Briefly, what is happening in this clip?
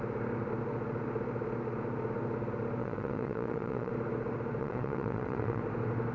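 Steady mechanical hum with several fixed tones, unchanging throughout, like a motor or engine running at an even idle.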